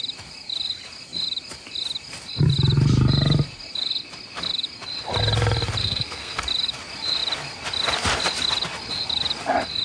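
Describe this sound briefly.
Crickets chirp steadily in quick pulses throughout, while a courting lion pair growls.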